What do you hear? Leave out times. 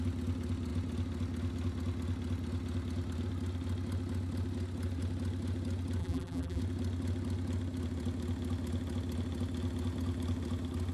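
1939 Triumph T100 Tiger 100's 500cc parallel-twin engine idling steadily, with an even, rapid exhaust beat.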